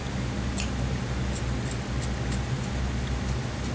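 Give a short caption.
Tailor's shears cutting through a single layer of thick suit fabric.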